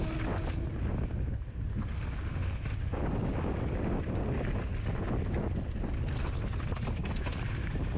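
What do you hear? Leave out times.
Wind buffeting a GoPro microphone during a fast mountain-bike descent, over the steady rumble of a Santa Cruz Bronson's tyres rolling on loose dirt and rock, with scattered clicks and knocks from the bike rattling over rough ground.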